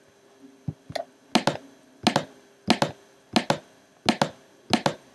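Computer mouse button clicking at an even pace, each click a quick press-and-release pair, about every two-thirds of a second from one and a half seconds in, with a few fainter single clicks before: each click places a point of a polygonal lasso selection.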